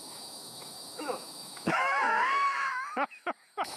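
Steady high-pitched insect chorus. About two seconds in, a loud, wavering, high cry of about a second breaks in. Then comes a brief near-silent gap with a few short clicks before the insect chorus returns.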